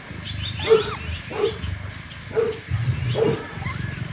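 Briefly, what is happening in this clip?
Cats meowing.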